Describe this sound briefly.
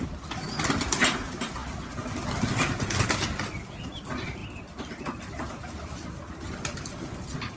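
Tippler pigeons' wings flapping and clapping as the birds flutter down onto the loft.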